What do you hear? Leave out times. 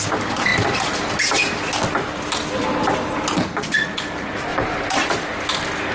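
Table tennis rally.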